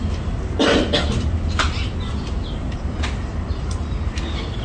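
A person coughs once about a second in, short and loud. A few faint short ticks follow over a low steady rumble.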